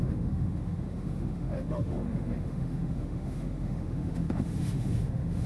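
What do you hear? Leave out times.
Steady low engine and road rumble of a car driving, heard from inside the cabin.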